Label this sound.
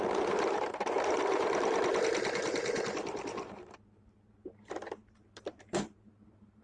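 sewing machine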